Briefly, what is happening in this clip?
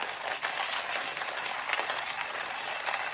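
Portable stainless-steel hand-crank coffee mill grinding beans, a steady rasping rattle as the crank turns.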